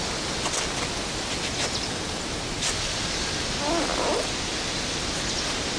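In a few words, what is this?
outdoor ambience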